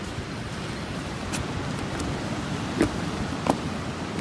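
Steady rush of ocean surf and wind on the beach, with two short sounds about three seconds in.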